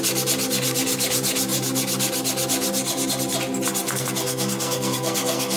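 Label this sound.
sandpaper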